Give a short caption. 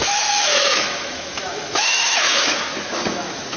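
Pneumatic wrench on an air hose running in four short bursts, each with a loud rush of air and a rising whine, as it drives nuts on the studs of a truck axle hub. A steady air hiss fills the gaps between the bursts.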